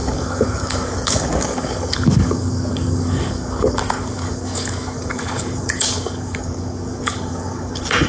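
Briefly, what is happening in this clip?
Seafood being eaten by hand: crab and crawfish shells cracked and pulled apart, with sharp snaps and wet, messy chewing at irregular intervals.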